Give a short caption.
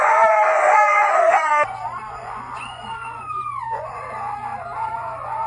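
Dogs howling: long, wavering howls that slide up and down in pitch.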